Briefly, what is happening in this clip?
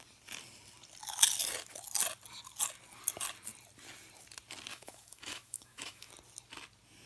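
A person biting into and chewing crisp Quest protein chips right at the microphone.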